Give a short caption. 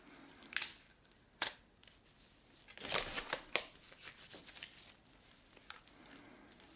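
A PCIe sound card being turned over and handled in disposable gloves: glove rubbing and light handling noise.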